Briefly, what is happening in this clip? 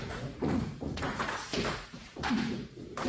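Table tennis rally: the ball clicks sharply off the paddles and table in quick, irregular series of hits, with short pauses between points.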